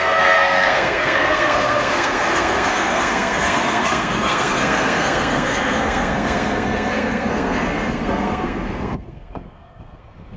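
Twin-engine jet airliner climbing out after takeoff under takeoff thrust: loud jet engine noise with whining tones that sweep downward as it passes. The sound cuts off abruptly about nine seconds in, leaving a much quieter background.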